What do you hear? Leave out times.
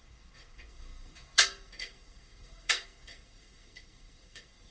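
Scattered clicks and light metallic knocks of a bicycle brake cable and its parts being handled and fitted at a bike in a repair stand, a few of them sharper.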